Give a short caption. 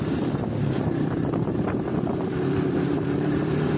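Old Honda motorcycle's engine running as the bike pulls away and rides through city traffic.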